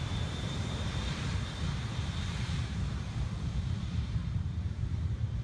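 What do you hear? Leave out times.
Boeing E-3A Sentry's four TF33 turbofan engines at taxi power.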